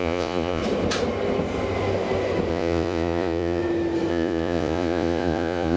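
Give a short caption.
Electric commuter train heard from inside the carriage: a steady wheel-and-track rumble under a motor whine of several tones that falls slowly in pitch as the train slows, with a few light clicks.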